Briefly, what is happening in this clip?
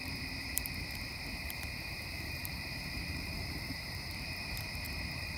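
Wood fire crackling in a fire pit, with scattered sharp pops.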